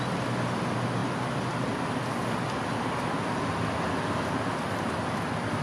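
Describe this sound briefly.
Steady road traffic noise, an even wash of passing vehicles with no distinct events standing out.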